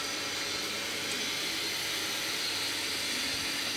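Steady hum and hiss of a steam-heated mawa kettle running, its electric geared stirrer motor turning the scraper arms through boiling milk.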